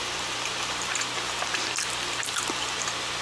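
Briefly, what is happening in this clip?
Close-up mouth sounds of someone chewing soft curry bread: scattered small wet clicks and ticks.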